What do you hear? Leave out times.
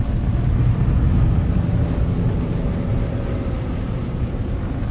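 Car engine and road noise heard from inside the cabin.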